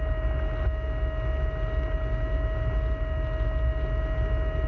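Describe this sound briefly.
Motor and propeller of an RC model T-28 airplane running steadily while it taxis on tarmac, heard from a camera on the airframe under a heavy low rumble.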